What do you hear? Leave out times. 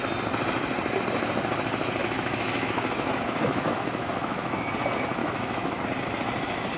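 A ship's engine running steadily with a fast, even throb, over the wash of water along the hull.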